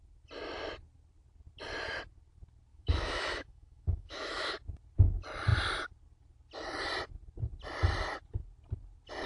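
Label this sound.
barn owl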